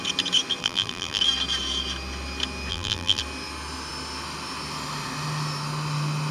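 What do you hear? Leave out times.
Corded Dremel-type rotary tool running at speed as its bit grinds out rotten wood.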